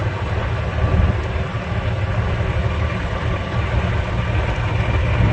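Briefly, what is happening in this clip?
Steady low rumble of a car moving slowly: engine and road noise, swelling slightly now and then.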